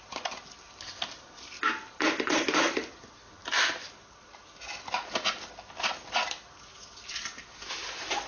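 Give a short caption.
Handling sounds from a cordless stick vacuum's dust compartment: clicks and knocks of plastic parts and the rustle of the fabric dust bag as it is unhooked and pulled out. Three bunches of quick clatter are loudest.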